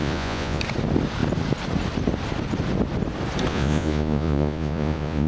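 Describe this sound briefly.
Wind buffeting the camera's microphone in gusts, over a low rush of small waves breaking on a sandy lake shore.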